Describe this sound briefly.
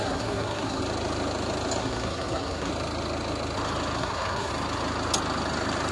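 A vehicle engine idling steadily, with two single faint clicks.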